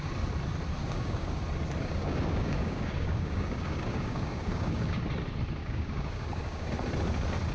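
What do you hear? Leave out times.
Wind buffeting the microphone over a steady low rumble, typical of a camera riding on a moving bicycle.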